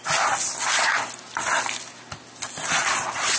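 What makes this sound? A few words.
hands handling chicken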